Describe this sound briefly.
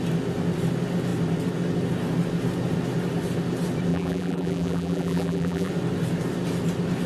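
A steady low hum from a running household appliance motor, with a few faint light taps now and then.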